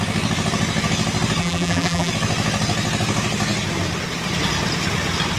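Engine of a concrete mixer and hoist running steadily with a fast, even thump; its note shifts slightly about three and a half seconds in.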